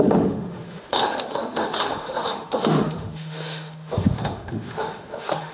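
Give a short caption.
Clicking and knocking as a BBS E28 magnesium wheel goes onto a Porsche 964's center-lock rear hub and its center-lock nut is run up and tightened, irregular hand-tool work rather than a steady machine.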